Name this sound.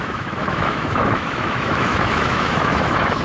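motorbike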